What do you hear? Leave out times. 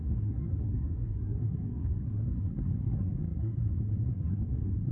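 Steady low rumble of a jet airliner's engines and cabin noise while taxiing, heard from inside the passenger cabin, with a faint steady tone above it.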